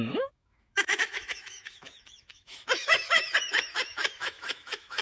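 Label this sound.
laughter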